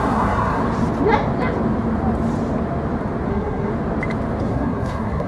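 Steady motor vehicle and street traffic noise with a low steady hum, and people's voices briefly about a second in and again at the end.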